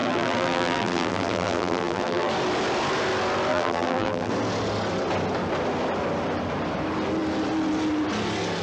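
A pack of dirt-track modified race cars running at racing speed, their engines blending into one loud, steady noise. Several engine notes rise and fall as the cars go through the turn and pass.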